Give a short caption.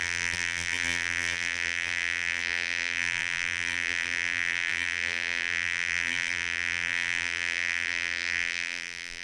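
Snowboard edge and base scraping on groomed snow while carving downhill: a steady hiss that swells and eases with the turns.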